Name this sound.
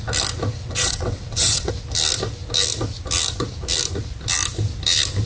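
ratchet wrench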